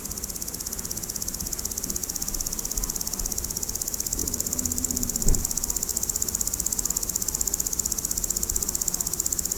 Meadow at średniak, Szczawnica, Poland - (183 BI) Meadow insects
Binaural recording of insects on a meadow, on Średniak Hill.
Recorded with Soundman OKM on Sony PCM D100